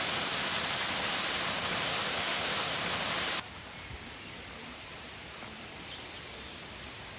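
Loud, steady rush of river water over rapids, which cuts off suddenly a little over three seconds in, leaving a much quieter forest background with a few faint bird chirps.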